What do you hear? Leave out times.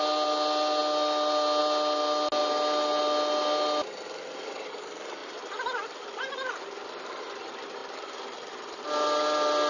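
Speedboat outboard motor running at steady high revs, a constant droning whine.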